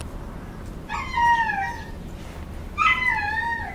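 A Caucasian Shepherd dog whining twice, two drawn-out high whines of about a second each, the first about a second in and the second near the end, each sliding down in pitch.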